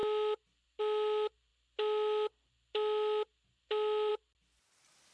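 Telephone busy tone: one steady beep, half a second on and half a second off. After a clipped first beep come five full ones, and then it stops. The called line is engaged, so the call does not get through.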